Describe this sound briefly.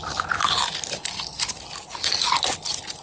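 Clear green glitter slime being pulled from its plastic jar and pressed and spread by fingers.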